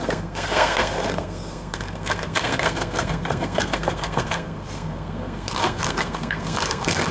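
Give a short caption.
Moesta pizza wheel rolling and pressing through a baked pizza crust on a wooden board, making crackly, scraping cutting strokes in two long runs. A few sharp clicks come before the cutting starts.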